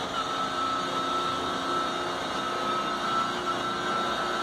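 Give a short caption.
Handheld rotary car polisher running steadily, buffing the paintwork, with a constant high whine.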